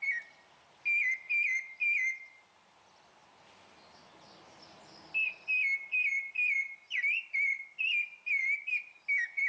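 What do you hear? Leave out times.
Rufous-bellied thrush singing: short phrases of clear, whistled, down-slurred notes, three or four in quick succession.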